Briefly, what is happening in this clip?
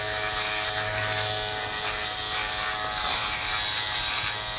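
Electric shaver with its trimmer tip buzzing steadily as it is run over the hair, the hum swelling and easing a little as it moves.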